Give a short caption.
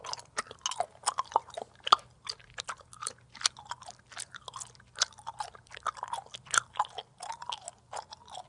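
Bubble gum being chewed close to the microphone: quick, irregular wet smacks and clicks of the mouth.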